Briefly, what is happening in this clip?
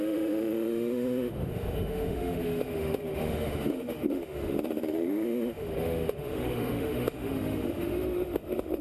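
A 1985 Honda CR500's two-stroke single-cylinder engine being ridden hard, heard from on the bike, its pitch rising and falling again and again as the throttle is opened and closed.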